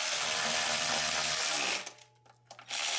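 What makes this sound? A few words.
power tool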